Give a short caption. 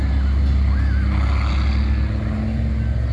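Six-wheeled ex-military monster truck driving past close by, its engine rumbling steadily under a high whine.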